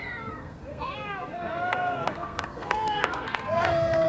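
Several high-pitched voices shouting drawn-out, rising-and-falling calls across a soccer pitch, growing louder, with a long held shout near the end and a few sharp claps in between.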